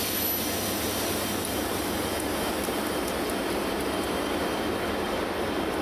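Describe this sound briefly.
Freightliner Class 90 electric locomotive with a Class 66 diesel locomotive coupled behind, moving slowly past: a steady low drone of the locomotives with rumbling wheels, unchanging throughout.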